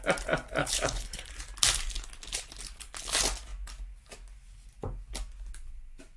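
Silver foil wrapper of a trading-card pack being torn open and crinkled: a dense run of crackling for about four seconds, then a few scattered clicks and rustles as the cards come out.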